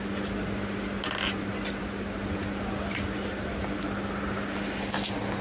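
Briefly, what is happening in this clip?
Light metallic clicks and taps from a Juki sewing machine's needle bar and hook parts being moved and adjusted by hand: a few scattered.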